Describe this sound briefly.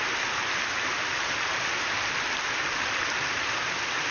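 Shallow mountain river running over a rocky bed: a steady, even rush of water.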